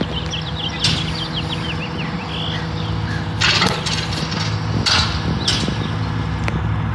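Rear-loader garbage truck's engine idling with a steady hum, broken by two loud bangs about three and a half and four and a half seconds in at the loading hopper; small birds chirp in the background.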